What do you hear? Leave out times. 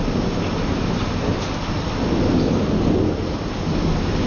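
Rain falling steadily through a thunderstorm, over a low, continuous rumble of thunder.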